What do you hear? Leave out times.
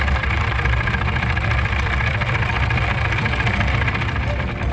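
Sailboat's anchor chain paying out over the bow roller as the anchor is dropped.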